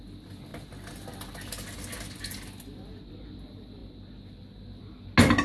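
Curds and whey pouring and splashing out of a tipped stainless steel pot for about two seconds. Near the end comes a single loud metal clank from the steel pot.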